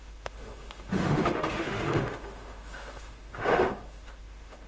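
Black, slotted sheet-metal chassis panel of a PDP-8M computer being handled on a workbench. Two light clicks are followed by about a second of scraping as the metal slides over the bench top. A short, louder scrape or knock comes near the end as the panel is set down on its edge.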